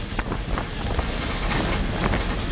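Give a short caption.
Wind buffeting the microphone over the steady rumble of a moving vehicle, with frequent short knocks and rattles.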